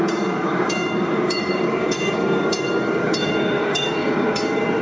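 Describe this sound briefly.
Ride-on miniature diesel locomotive sounding one short horn blast.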